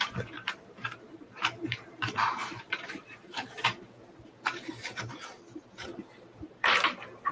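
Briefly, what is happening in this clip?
Trading cards being handled: irregular rustles, flicks and clicks.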